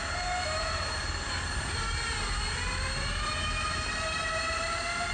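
Hydraulic pump and electric motors of a radio-controlled excavator whining as it slews its upper body and raises its boom, the pitch rising and falling with the load.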